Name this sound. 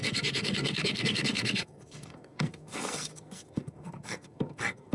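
sharpening stone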